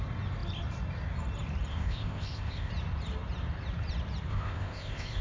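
Birds calling in the background, many short falling high-pitched chirps, over a steady low rumble.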